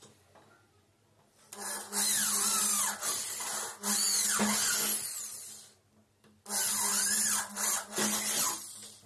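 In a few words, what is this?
drill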